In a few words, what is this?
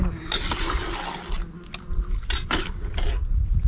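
insect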